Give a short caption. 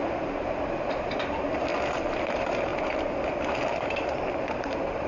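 Used metal bicycle pedals clinking and knocking against each other as a hand rummages through them in a plastic basket: scattered sharp clicks.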